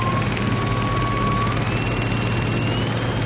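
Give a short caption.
Laser deposition welding machine running with a steady low hum. Over it.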